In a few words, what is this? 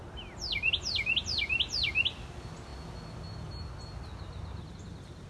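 songbird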